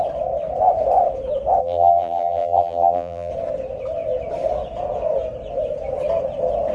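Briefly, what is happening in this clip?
Spotted doves cooing over and over, the calls coming in quick pulsed runs that overlap, with a few brief higher chirps above them.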